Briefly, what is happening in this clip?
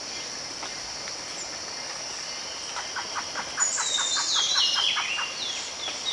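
Tropical forest ambience: birds calling over a steady high hiss.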